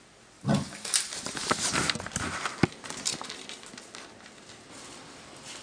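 Wild boars rustling and trampling through dry leaves and undergrowth: a sudden burst of crackling and rustling with sharp snaps about half a second in, then fading after a couple of seconds.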